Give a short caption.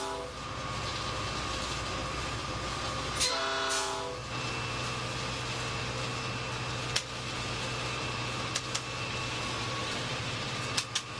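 Steady drone of a diesel locomotive heard from inside its cab as the train runs.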